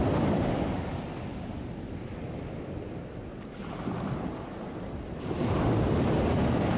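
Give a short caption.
Pacific surf breaking and washing up a sandy beach.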